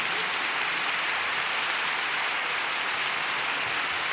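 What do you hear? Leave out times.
Audience applauding.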